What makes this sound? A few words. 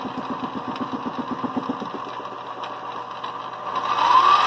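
milling machine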